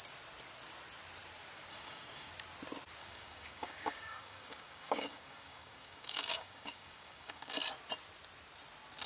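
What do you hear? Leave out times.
A steady high insect trill runs under sharp knife strikes on a wooden chopping board as shiitake mushrooms are sliced.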